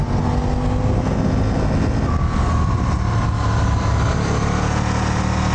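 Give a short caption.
Aprilia Tuono 1000R's V-twin engine heard on board while riding, its pitch repeatedly climbing under acceleration and dropping back as the rider shifts gear and eases off for curves.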